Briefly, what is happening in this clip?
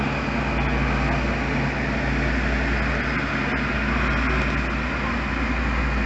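Steady low hum and hiss of background noise with no distinct events.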